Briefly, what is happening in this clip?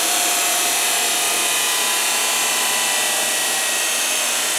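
Cincinnati Heald 273A universal internal grinder running under power: a steady mechanical whine and hiss from its motors and spindle, with a few faint tones drifting slightly in pitch.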